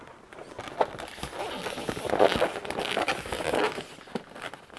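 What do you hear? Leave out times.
Inflated latex balloons, dark green 260 twisting balloons and lime-green 5-inch rounds, rubbing and squeaking against each other and against hands as they are pressed and fitted together, with irregular scratchy rubbing and scattered light clicks.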